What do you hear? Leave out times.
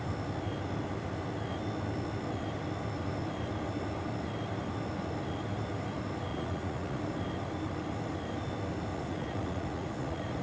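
Two-stage Bryant gas furnace running steadily on high fire, its burners, inducer and blower making a continuous even rush and hum. Over it comes a faint high whine from a small thermal printer feeding out a paper printout.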